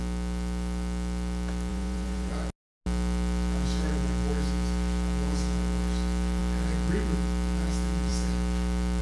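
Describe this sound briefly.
Steady electrical mains hum with a buzz of many overtones, picked up by the meeting's microphone and recording chain, with faint small clicks and rustles now and then.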